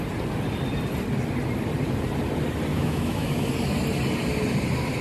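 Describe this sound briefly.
City street traffic.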